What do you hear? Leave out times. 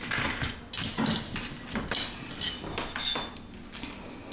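Steel tubing of an egg swing chair stand knocking and clinking as it is handled during assembly: a run of sharp knocks, several leaving a short metallic ring.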